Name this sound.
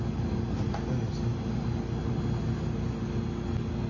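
machine hum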